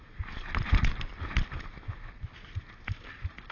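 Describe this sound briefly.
Mountain bike riding a rocky dirt trail.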